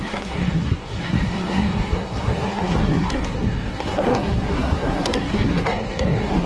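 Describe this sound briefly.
Mountain bike descending a dirt singletrack at speed: wind buffeting the camera microphone, tyres rolling over dirt, and the bike rattling over bumps.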